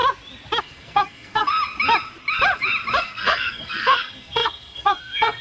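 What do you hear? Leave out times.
Monkey calling.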